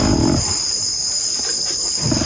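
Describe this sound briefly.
Steady, shrill chorus of insects droning on one high pitch.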